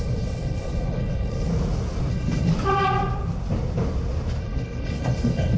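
R62A subway train running on the 7 line, a steady low rumble of wheels on rail; about two and a half seconds in, one short horn blast lasting about half a second.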